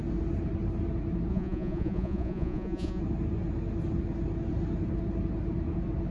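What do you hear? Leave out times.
Scania K230UB city bus's nine-litre five-cylinder diesel idling while the bus stands still, heard from inside the cabin as a steady low rumble and hum. A few faint ticks and rattles come over it.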